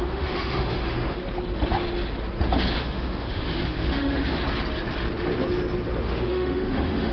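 A Manchester Metrolink T-68 tram passing close by: a steady rumble with a faint wavering hum, and a couple of sharp clicks about one and a half and two and a half seconds in.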